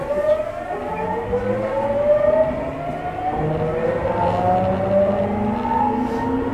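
Tokyu 9000-series EMU accelerating, heard from inside a motor car: the GTO-thyristor VVVF inverter whine rises in pitch as several tones together, falls back and climbs again a few times as speed builds, over the running noise of the wheels.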